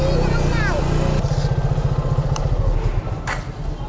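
Motorcycle engine running at low revs as the bike rolls slowly to a stop, going quieter about three seconds in.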